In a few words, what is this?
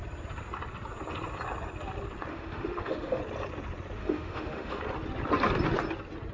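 motorcycle engine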